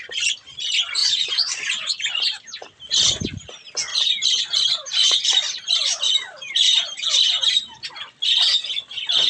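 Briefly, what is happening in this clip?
A flock of budgerigars chattering and squawking continuously, a dense run of quick, high chirps and warbles.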